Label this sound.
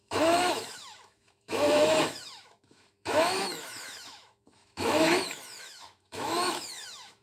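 immersion blender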